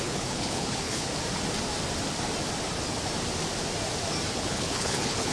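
Steady rushing noise of running water, even and unbroken.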